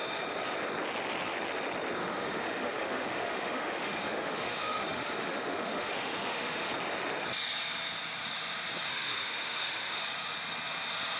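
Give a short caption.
F-35B jet engine noise on a flight line: a loud rushing jet sound with a steady high whine.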